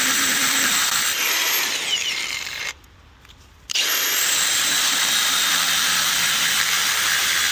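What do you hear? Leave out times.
Power drill with a diamond core bit cutting into a stone threshold.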